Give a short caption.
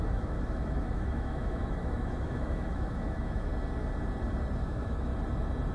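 Helicopter in flight, heard from aboard: a steady, low rotor and engine drone with a thin constant whine running through it.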